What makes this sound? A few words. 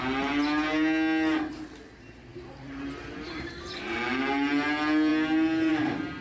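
calf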